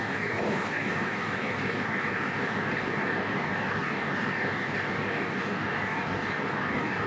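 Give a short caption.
Dump truck engine idling steadily while the bed is lowered.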